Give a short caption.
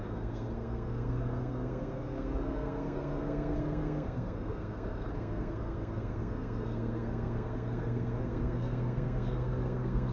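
Car accelerating, heard from inside the cabin.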